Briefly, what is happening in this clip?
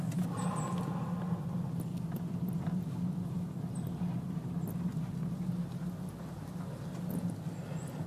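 Steady low drone of a car driving, with faint short high chirps now and then.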